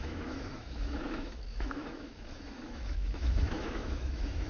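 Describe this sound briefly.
Diamondback Release 3 mountain bike riding fast down dirt singletrack: a steady wind rumble on the action camera's microphone, with tyre noise and scraping that swell and ease. There are a few short knocks.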